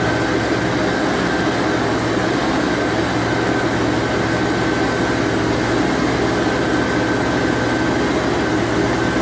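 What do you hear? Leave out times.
Colmar T2400 road-rail excavator running steadily, its diesel engine and hydraulics working as the boom and attachment move.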